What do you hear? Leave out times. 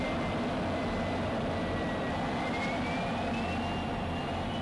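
F-16 fighter jet in flight, its jet engine and airflow heard from inside the cockpit as a steady roar with a thin high whine.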